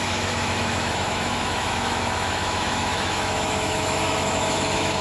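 HOLZ-HER Sprint 1310 edgebander running, a steady mechanical noise with a low hum, its end-cutting unit freed up with WD-40 after sticking.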